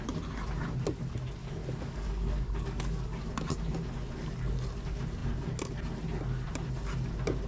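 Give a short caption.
Metal spoon scraping and knocking against an aluminium pot as cooked fish is spooned into a wok of simmering coconut milk, giving scattered sharp clicks over a steady simmering hiss.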